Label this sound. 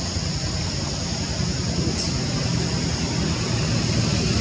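vehicle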